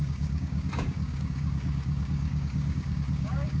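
Austin 7's small four-cylinder side-valve engine idling steadily, with a single sharp click about a second in.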